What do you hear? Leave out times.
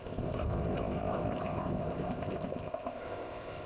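Scuba diver's exhaled breaths bubbling out of the regulator, heard underwater through the camera housing.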